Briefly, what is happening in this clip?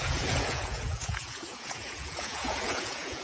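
Small sea waves breaking and washing up a pebbly shore, swelling and ebbing.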